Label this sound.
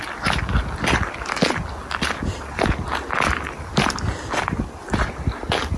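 footsteps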